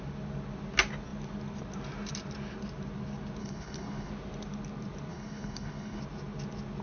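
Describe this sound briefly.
Small clicks and light rustling of a radial electrolytic capacitor being handled between the fingers.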